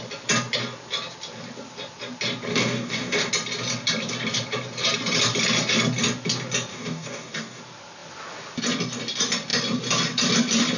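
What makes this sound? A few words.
metal bracket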